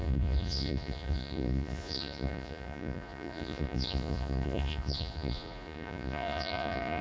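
Church bell ringing out about six seconds in, a sustained tone with several higher overtones. Before it, a bird chirps in short high calls about twice a second, over a low rumble of street ambience.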